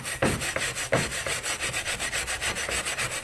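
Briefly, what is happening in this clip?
Steel tool parts being scrubbed with an abrasive pad in a plastic tray.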